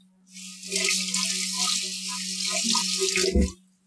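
Kitchen sink tap running into the basin for about three seconds. It starts about half a second in and stops just before the end, with a low knock as it stops.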